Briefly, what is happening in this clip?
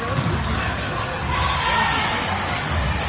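Indoor volleyball being played: sharp slaps of the ball being hit and thumping on the floor, several times.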